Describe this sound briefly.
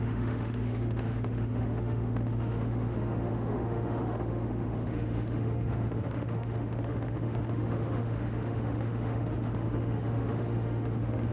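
Boat engine running steadily with a constant low drone.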